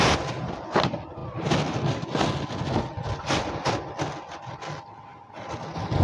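A cat eating dry kibble from a plastic tray, with irregular crunching clicks as it chews; one sharper click comes about half a second in.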